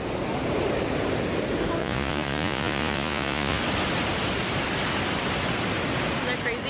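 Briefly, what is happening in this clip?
Loud, steady rushing of a flood-swollen stream churning white water at a waterfall, running high after heavy rain.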